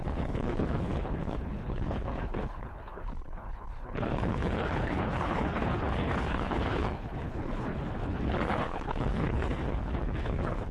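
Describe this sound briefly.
Wind buffeting the microphone of a camera on a moving car, a loud rush over the car's road noise that swells and eases several times.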